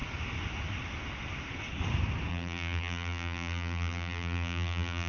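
Small propeller plane in flight: a steady low engine drone under heavy wind rush on the outside-mounted camera, briefly louder about one and a half seconds in.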